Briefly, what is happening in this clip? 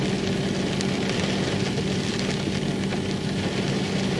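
Steady rain hiss with scattered faint raindrop ticks, over a steady low hum.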